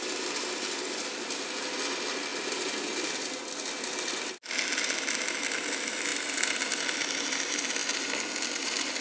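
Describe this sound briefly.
Stick (arc) welding on steel: the electrode arc crackles and hisses steadily as a step plate is welded to the staircase stringer.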